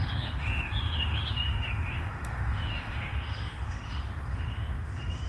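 Small songbirds chirping and twittering, a run of quick high chirps, over a steady low background rumble.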